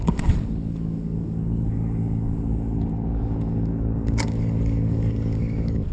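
A steady, even engine-like drone begins just after the start and cuts off about five and a half seconds in. A swish and click come just after the start as a spinning rod is cast, and another sharp click comes about four seconds in.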